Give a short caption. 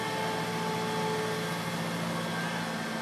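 Mobile crane's engine running steadily.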